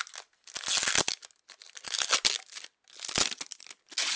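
Tape and clear plastic film crinkling and tearing as they are peeled off and crumpled by hand, in about five short bursts.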